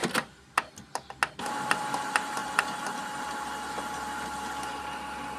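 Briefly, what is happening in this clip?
Canon Maxify MB2340 inkjet printer running its mechanism after new ink cartridges have been fitted.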